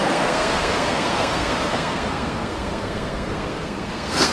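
Caribbean surf washing up a sandy beach, a steady rush of breaking waves. A short knock sounds near the end.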